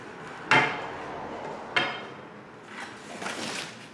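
A fluorescent tube being unpacked from its cardboard box: two sharp knocks a little over a second apart, then scraping and rustling of the cardboard near the end.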